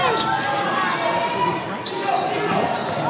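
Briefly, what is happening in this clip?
Basketball game play in a large indoor hall.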